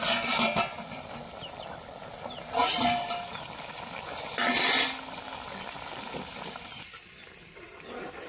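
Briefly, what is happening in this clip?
Steel lid and ladle clattering against a steel kadai in three bursts, one with a short metallic ring, as the lid is handled and lifted off.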